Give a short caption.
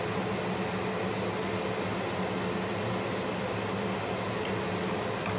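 Range hood fan humming steadily over the hob.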